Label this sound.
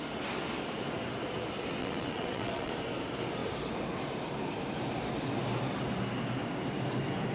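subway train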